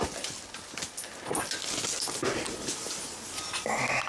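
An Australian Shepherd mix puppy mouthing and chewing right at the microphone, with irregular soft clicks, snuffles and rustles of fur.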